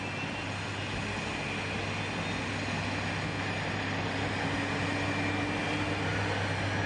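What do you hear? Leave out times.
Cessna Grand Caravan's single turboprop engine running at taxi power.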